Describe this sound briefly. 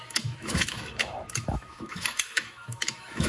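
Yamaha Aerox scooter being kicked over several times with a compression gauge in the spark plug hole, so the engine turns over without firing: repeated low thumps from the kicks with mechanical clicking between them.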